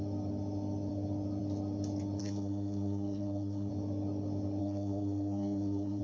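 Steady low hum with a few faint, light clicks about one and a half seconds in, as a basting brush dabs barbecue sauce onto wings in a foil-lined pan.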